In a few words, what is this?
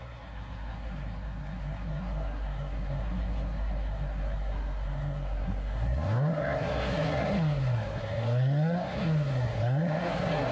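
car exhaust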